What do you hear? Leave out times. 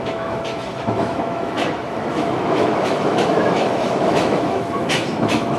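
Fukuoka City Subway 1000N-series train running at steady speed, heard inside the carriage: a continuous running rumble with a steady whine, and frequent clicks of the wheels passing over rail joints.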